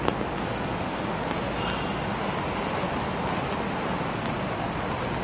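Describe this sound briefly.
Steady hiss of rain and traffic on wet city roads.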